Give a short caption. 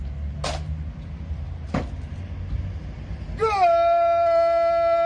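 A military bugle call.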